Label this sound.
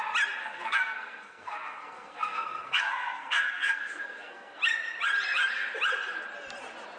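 dog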